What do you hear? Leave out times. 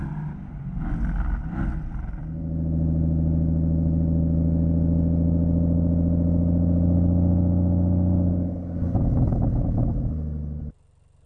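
Car exhaust recordings cut together: an engine accelerating with two quick upshifts, the pitch dropping at each shift.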